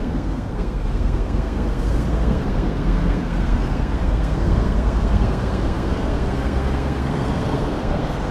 Riga, Latvia - Traffic Sound Signs